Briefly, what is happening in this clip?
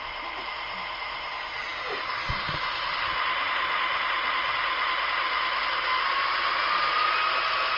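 HO scale model freight train running past close by.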